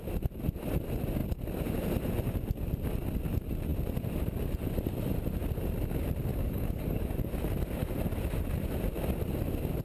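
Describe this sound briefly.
Motorcycle under way at road speed: engine and wind noise on the microphone blend into a steady low rumble.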